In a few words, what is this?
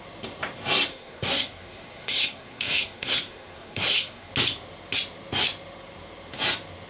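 fingers rubbing paper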